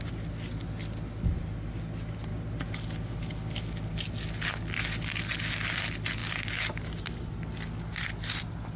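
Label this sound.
flip-flops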